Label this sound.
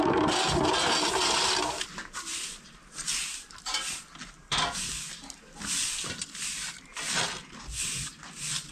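broom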